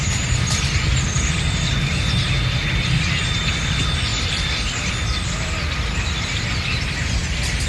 Soundscapes > Nature
Starlings, Dash and metal grinding 08/09/2023
Puppy is scared hearing the metal grinder for a first time
grinding, metal, puppy, scarred